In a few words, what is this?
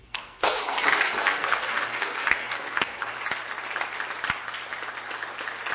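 audience applause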